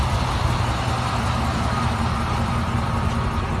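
Chevy 2500 pickup's engine idling, a steady low rumble.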